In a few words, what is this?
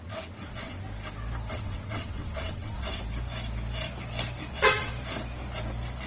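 wood chisel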